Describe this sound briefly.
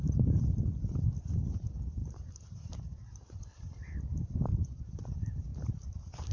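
Wind buffeting the microphone of a handheld phone, rising and falling in gusts, with scattered clicks of footsteps and handling as the holder walks.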